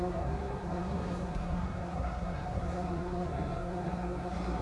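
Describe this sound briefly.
Steady drone of a ferry's engines and onboard machinery heard inside a passenger cabin: a constant low rumble with a few unchanging hum tones over it.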